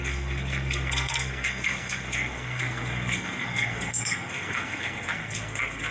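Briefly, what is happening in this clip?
Scattered metallic clinks and knocks of tools, a filler cap and a metal can against a forklift's steel floor plate and transmission fill hole, over a low steady hum.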